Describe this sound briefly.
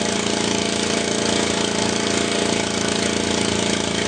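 Gas pressure washer's Honda horizontal-shaft engine running steadily under load, with the hiss of the high-pressure spray from the wand: the newly installed pump is making pressure.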